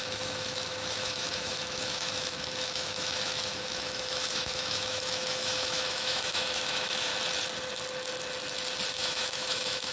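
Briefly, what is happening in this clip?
Multipro MMA 120 G-KRK IGBT inverter stick welder at 61 amps with a 2.6 mm electrode.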